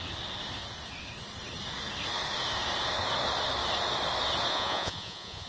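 Inside a moving TER regional train: the steady rumble of the wheels on the rails. A louder rushing hiss builds from about one and a half seconds in and cuts off suddenly about four and a half seconds in.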